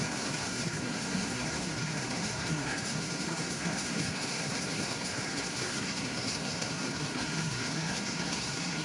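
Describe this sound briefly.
YULONG XGJ850 biomass pellet production line running at full work: the pellet mill's drive and the conveyors make a loud, steady mechanical din with a constant low hum and a thin high whine over it, while pellets are being pressed and carried off.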